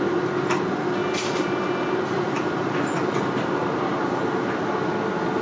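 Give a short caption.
Man'yōsen MLRV1000 low-floor tram standing at a stop, heard from inside the car: a steady hum from its onboard equipment.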